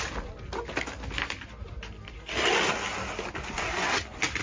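Corrugated cardboard sheets being handled and folded on concrete, rustling and clicking. Just before the middle comes a longer rough scrape of cardboard, lasting under two seconds.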